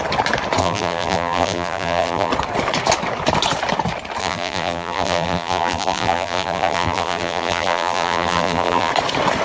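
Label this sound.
horse hooves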